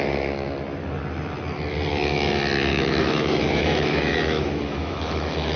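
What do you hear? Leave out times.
Racing motorcycles passing along a circuit's main straight one after another, their engine notes rising and falling in several swells as they go by.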